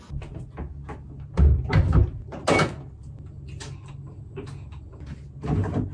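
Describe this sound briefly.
Clunks and knocks of a front-loading washing machine being readied.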